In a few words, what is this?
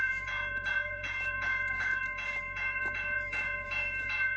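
crossing bell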